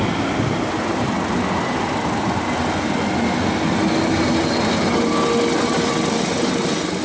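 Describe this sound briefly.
Lisbon Carris historic tram no. 560 running over its rails, a steady rumble that grows louder as it comes close.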